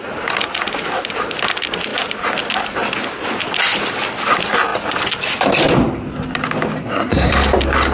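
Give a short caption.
A bunch of keys jingling in a quiet hallway, a steady run of small clicks and rattles.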